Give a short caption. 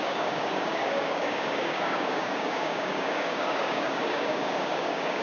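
Steady, indistinct chatter of many people talking at once in a large legislative chamber, with no single voice standing out.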